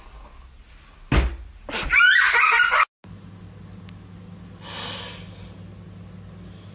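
A knock, then about a second of loud, high-pitched laughter that cuts off abruptly. A steady low electrical hum follows.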